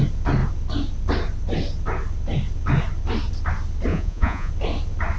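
Hard, rhythmic breathing of someone exercising, about two to three strokes a second, over a steady low hum.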